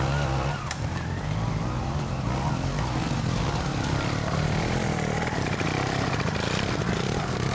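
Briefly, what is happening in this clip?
Trials motorcycle engines revving up and down, the throttle opened and closed again and again as the bikes claw up a steep slope over branches, stumps and stones.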